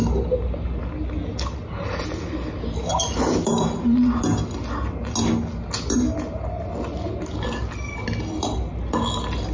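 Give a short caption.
A fork tapping and scraping on a plate as spicy noodles are twirled up and eaten, with chewing.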